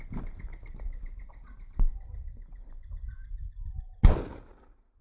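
A single shotgun shot about four seconds in, the loudest sound, bringing down a partridge in flight. Before it, a rapid run of high, evenly spaced pulses fades away, with a sharp click about two seconds in.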